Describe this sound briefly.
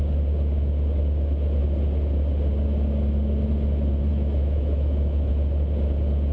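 Cessna 152's four-cylinder Lycoming O-235 engine and propeller droning steadily in flight, heard inside the cabin.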